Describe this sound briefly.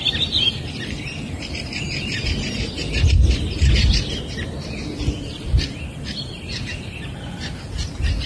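Wild songbirds chirping and calling faintly, with short scattered calls all through.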